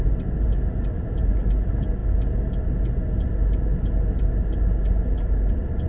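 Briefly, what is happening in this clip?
Low, steady rumble of a car idling, heard from inside the cabin, with faint regular ticking.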